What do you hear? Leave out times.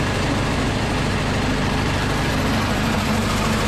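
Predator 212 single-cylinder four-stroke engine running steadily while belt-driving an air compressor.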